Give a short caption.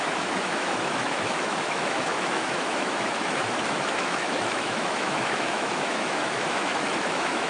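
Creek water rushing steadily, an even unbroken wash of sound.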